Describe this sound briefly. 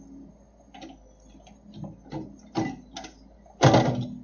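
CASE backhoe loader digging with its rear bucket: the diesel engine runs steadily under irregular knocks and clatters of the bucket working the soil and stones.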